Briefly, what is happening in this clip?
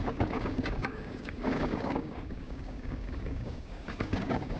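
Mountain bike riding fast down a rough dirt trail: tyres rumbling over dirt and roots with a constant clatter of knocks and rattles from the bike.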